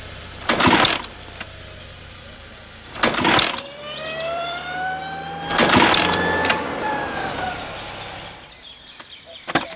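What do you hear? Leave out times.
Motor scooter being kick-started over and over without catching.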